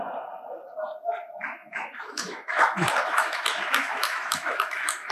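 Audience laughter giving way to a round of applause; the clapping is densest in the middle and dies away just before speech resumes.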